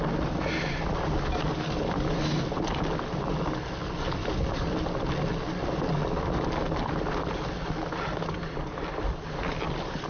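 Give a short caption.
Wind buffeting the microphone over the rumble and rattle of a Fatback Rhino fatbike rolling along a dirt singletrack trail, with scattered clicks and knocks from the bike over bumps.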